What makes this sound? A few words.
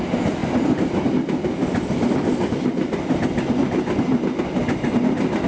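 passing train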